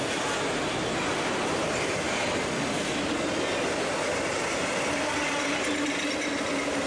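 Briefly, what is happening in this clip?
Multilevel autorack freight cars rolling past: a steady, loud rumble and clatter of steel wheels on rail, with a low wheel squeal rising out of it now and then.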